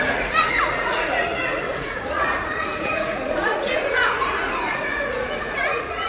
Porte Saint-Denis, Paris, France - Children in a playground
In the Jardin Saint-Lazare school, young children are playing in a large playground during the lunchtime.
2 May 2017, 13:15